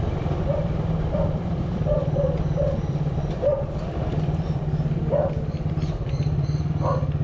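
Motorcycle engine running steadily at low speed while riding, a pulsing low rumble, with a few short higher-pitched calls over it.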